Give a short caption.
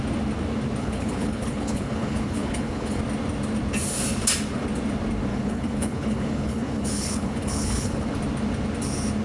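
ČD class 842 diesel railcar running at speed, its engine drone and wheel-on-rail noise heard from the driver's cab.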